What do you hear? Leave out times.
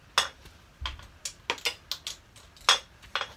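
Ratchet, 14 mm socket and extension bar clinking as they are handled and fitted onto a motorcycle's rear shock mounting bolt: a run of irregular sharp metallic clicks and knocks.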